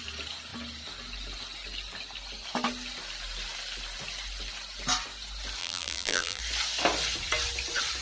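Chopped capsicum and onion frying in oil in a kadai on a low flame, with a steady sizzle. A steel spoon stirs them, scraping and clacking against the pan several times, more often in the second half.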